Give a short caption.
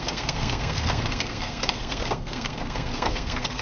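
Heavy rain pelting a car's windshield and roof: a steady hiss dense with sharp drop impacts.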